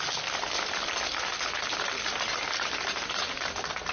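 A crowd applauding: many hands clapping in a steady, dense patter.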